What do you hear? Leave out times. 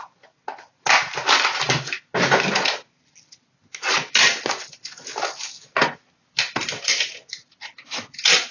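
Hands handling trading cards and a cardboard card box on a counter: irregular rustling, sliding and light knocks in short bursts with small gaps.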